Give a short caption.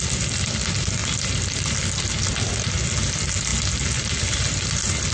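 Wild-game burger patties frying in fat in a cast-iron skillet: a steady sizzling hiss with many small pops and crackles.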